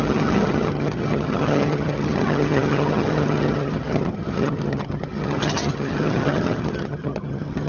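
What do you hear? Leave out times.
Riding aboard a San Francisco cable car: a steady, loud rumble and clatter of the moving car and street traffic, with passengers' voices in the background.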